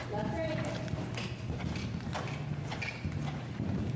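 Hoofbeats of a ridden horse on soft sand arena footing, an irregular run of dull thuds as it approaches and goes over a low jump.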